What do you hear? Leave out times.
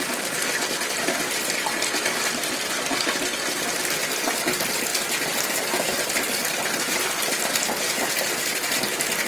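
Water gushing from a bathtub tap into a full tub.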